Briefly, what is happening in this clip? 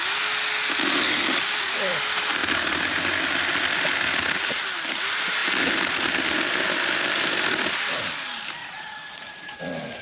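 Small battery-powered saw cutting brush and sapling stems.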